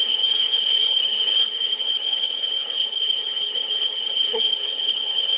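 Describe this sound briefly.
Sieg SC4 mini lathe turning at 200 rpm while a parting tool, fed in by the cross-slide power feed, cuts a groove into a cast-iron cylinder cover: a steady high-pitched whine with a slight waver.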